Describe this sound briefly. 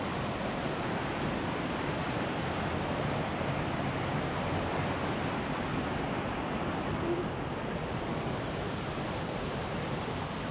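Mountain stream rushing over boulders in small cascades.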